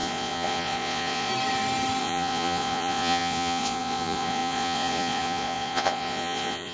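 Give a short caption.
Small DC motor of a homemade toy-tractor water pump running with a steady electric whine.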